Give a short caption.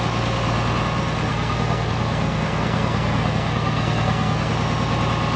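Farmall 1206's six-cylinder diesel engine idling steadily.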